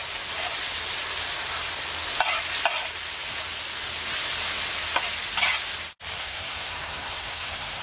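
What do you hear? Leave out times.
Beef tikka masala sizzling and frying on a large iron tawa while a spatula stirs and scrapes through it, with scattered clicks of the spatula on the pan.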